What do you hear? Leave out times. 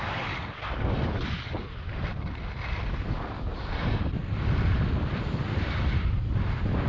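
Wind rumbling on a GoPro's microphone during a ski run.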